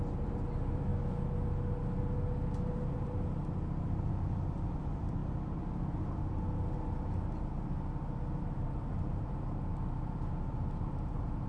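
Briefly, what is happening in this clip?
MAN NG 313 articulated city bus under way: its diesel engine and ZF gearbox make a steady drone, with a whine that slowly glides up and down in pitch.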